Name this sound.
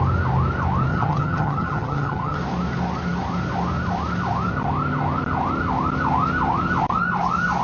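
siren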